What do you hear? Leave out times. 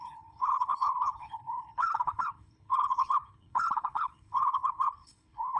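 Zebra dove (perkutut) singing.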